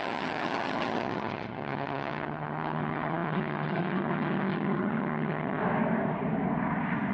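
Eurofighter Typhoon's twin EJ200 turbofan engines, loud as the jet passes overhead on a low approach, the pitch falling as it goes by. The higher hiss fades about one and a half seconds in as it flies away, leaving a steady rumble.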